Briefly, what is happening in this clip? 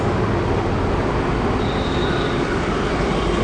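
Steady rumbling background noise.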